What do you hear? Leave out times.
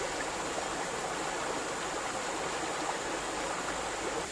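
Shallow forest stream running over rocks: a steady rush of water.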